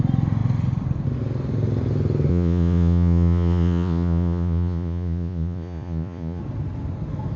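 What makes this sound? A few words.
motorbike traffic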